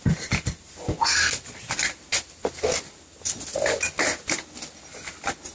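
Mare nosing and licking her newborn foal in sawdust bedding: faint, irregular rustles of the bedding with small clicks and sniffs.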